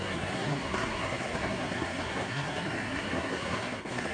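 Steady background noise: an even hiss with a low hum underneath, like a distant engine idling. There is no distinct event, and the noise dips briefly near the end.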